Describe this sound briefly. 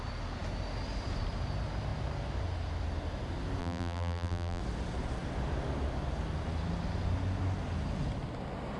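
Car driving along a road.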